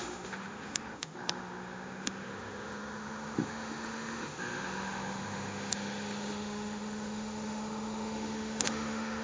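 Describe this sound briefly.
Four-wheeler (ATV) engine drawing nearer, growing louder as its pitch climbs in steps.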